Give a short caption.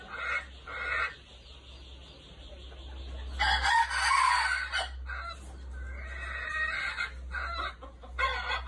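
Caged red junglefowl roosters crowing and clucking.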